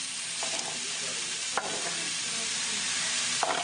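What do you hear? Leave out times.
Shredded cabbage sizzling steadily in a hot frying pan as it is stirred with a spatula.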